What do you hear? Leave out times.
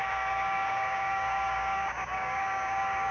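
Steam whistle from the sound system of an HO-scale model of Strasburg Rail Road steam locomotive No. 90, blowing two long blasts, a short one and a long one: the grade-crossing signal.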